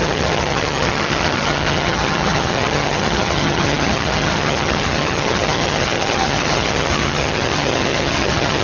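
Steady outdoor background noise, an even hiss and low rumble with no distinct events. There is a brief low bump near the end.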